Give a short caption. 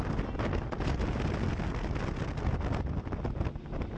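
Wind buffeting the microphone aboard a boat underway, with a steady low rumble of engine and water beneath and frequent short gusts and knocks.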